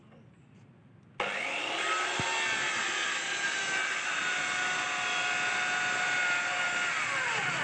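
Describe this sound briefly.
Handheld electric circular saw cutting through a bamboo pole.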